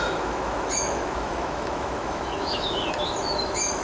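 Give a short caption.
Birds chirping, with a few short high calls and quick falling trills, over a steady low hum.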